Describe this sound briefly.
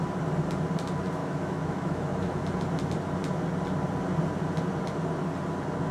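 A steady mechanical hum, like a fan or air-conditioning unit running in a small room.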